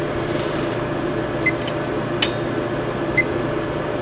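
A steady low electrical hum with a few light clicks, the sharpest about two and a half seconds in: presses on the buttons of a Kill A Watt EZ plug-in power meter as it is switched to its power-factor reading.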